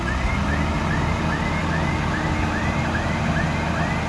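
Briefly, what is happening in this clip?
Komatsu D20P mini crawler bulldozer working.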